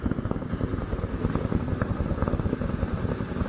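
Wind buffeting the microphone: a steady low rumble that cuts off abruptly just before the end.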